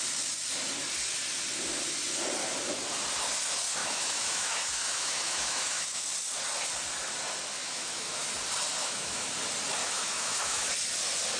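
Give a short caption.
Self-serve car-wash pressure wand spraying water onto a pickup truck's bumper and hood: a steady, loud hiss of spray with a low, steady hum underneath.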